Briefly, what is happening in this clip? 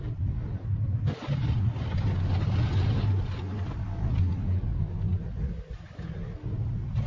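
Engine of an earth-moving machine pushing dirt, running steadily with a deep rumble and some rises in revs.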